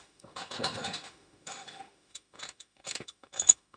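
Steel cylinder head bolts clinking against one another in a hand and against the cylinder head as they are set into their holes and started by hand: a series of short, irregular metallic clinks.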